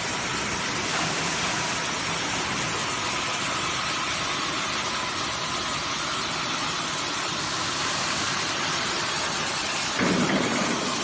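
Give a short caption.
Steady hiss of a row of gas cutting torches on a multi-torch CNC flame-cutting machine burning through steel plate. One sharp knock sounds late on.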